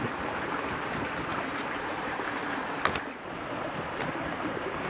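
River water rushing steadily, with a single sharp knock about two and a half seconds in.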